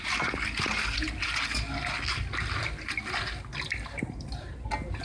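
Hands swishing and rubbing spinach leaves in a steel dish of water, with small irregular splashes and sloshing: the leaves being washed free of clinging soil.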